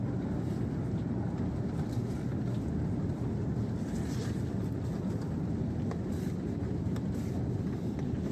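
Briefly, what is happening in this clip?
Escalator running: a steady, low mechanical hum with an occasional faint click.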